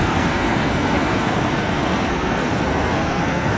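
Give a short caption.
Surf breaking and washing up a sandy beach: a steady rush of waves that swells and eases slowly.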